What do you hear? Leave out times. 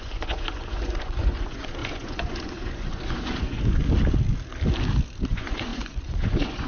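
Mountain bike riding a dirt pumptrack: tyres rolling over the packed-dirt rollers with wind buffeting the microphone, and many short clicks and rattles from the bike.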